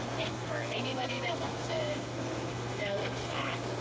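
Inflatable hot tub's bubble jets running: water churning and frothing steadily over a constant low motor hum.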